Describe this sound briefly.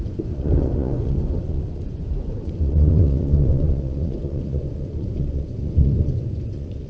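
Rolling thunder from a lightning strike about 700 m away.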